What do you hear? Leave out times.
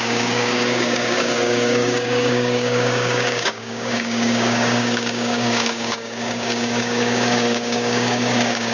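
Bosch Rotak 32 corded electric lawnmower running, its motor giving a steady hum while the rotary blade cuts through grass and weeds.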